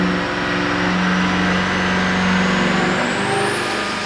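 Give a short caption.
Twin-turbo LB7 Duramax 6.6 L V8 diesel running under load on an engine dyno during a power pull. It grows steadily louder, with a high whine that climbs in pitch as the turbos build boost.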